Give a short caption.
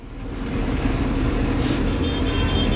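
State-run (APSRTC) bus running, heard from the driver's cab.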